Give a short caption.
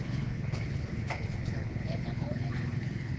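Indistinct voices of people talking at a distance over a steady low hum.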